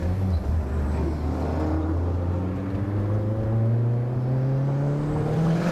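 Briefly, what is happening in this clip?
An 800-whp Mitsubishi Lancer Evolution X's turbocharged 2.0-litre four-cylinder accelerating hard, heard from inside the cabin. The engine's pitch climbs through the revs again and again and drops back at each gear change.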